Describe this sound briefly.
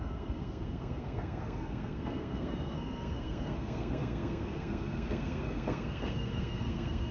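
R160A subway train pulling into the station and braking to a stop: a heavy steady rumble of wheels on the track, with high steady squeals from the wheels and brakes that shift in pitch a few times.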